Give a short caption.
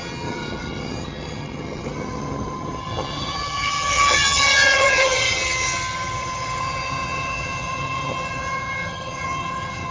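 The 64 mm electric ducted fan of a BlitzRCWorks F-117 RC jet whining in flight.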